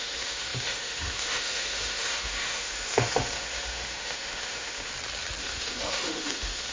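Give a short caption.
Mixed vegetables and scrambled egg sizzling in a hot non-stick wok while a spatula stirs and scrapes through them.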